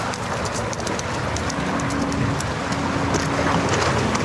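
Steady hiss of sea surf washing over shoreline rocks, with a fine crackle of foam and spray.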